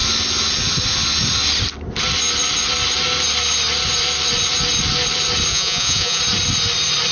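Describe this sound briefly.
Werktough 4-volt cordless electric screwdriver's motor and gearbox running steadily as it drills a small twist bit down into a wooden board.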